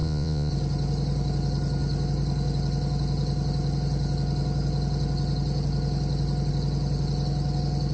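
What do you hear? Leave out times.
Rolls-Royce B81 straight-eight petrol engine of an FV432 Mk1 armoured personnel carrier running at a steady, even speed while warming up after a cold start. It is heard from inside the hull, with a steady high whine over the low engine note.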